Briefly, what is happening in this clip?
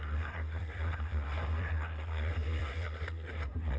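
Water sloshing and splashing around a GoPro mounted on the nose of a surfboard, under a heavy low rumble of water and wind buffeting the camera housing.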